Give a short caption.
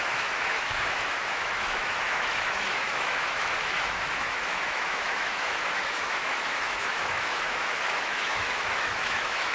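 Concert hall audience applauding steadily.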